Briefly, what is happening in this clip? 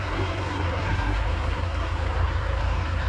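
MTZ-82 tractor's four-cylinder diesel engine running steadily at low revs, a deep continuous engine hum.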